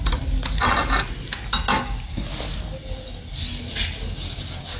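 A handful of light knocks and clinks, like utensils or dishes being handled, the loudest about a second in and just before two seconds.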